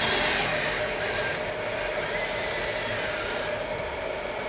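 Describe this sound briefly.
The RC hydraulic excavator's electric hydraulic pump whines steadily.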